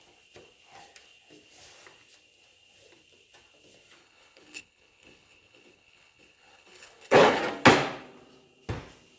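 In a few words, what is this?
steel panel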